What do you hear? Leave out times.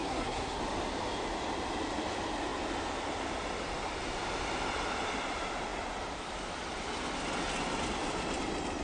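Mixed freight train hauled by a DB Class 189 electric locomotive passing at speed.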